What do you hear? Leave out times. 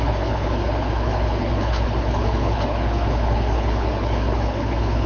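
Steady low background hum or rumble, even throughout, with no speech.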